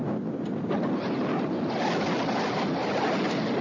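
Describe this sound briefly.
Wind buffeting the camcorder microphone: a loud, steady rushing noise with scattered crackles.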